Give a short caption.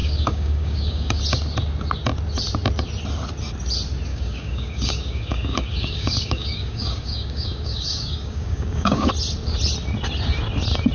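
Birds chirping over a steady low outdoor rumble, with now and then the short scrape and tap of a metal putty knife mixing Bondo body filler on a board and spreading it on a door.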